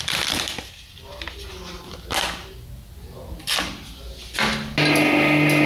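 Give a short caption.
Plastic soap wrappers being crinkled and torn open by hand, in irregular bursts with short pauses between.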